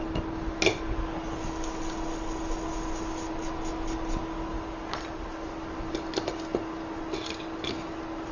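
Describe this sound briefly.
Small tools clicking and clinking at a microsoldering bench.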